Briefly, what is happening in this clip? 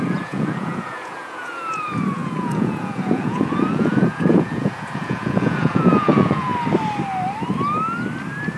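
A siren wailing.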